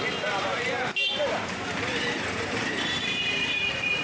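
Busy street-market ambience: people talking in the background over traffic noise, with a steady high horn tone starting about three seconds in.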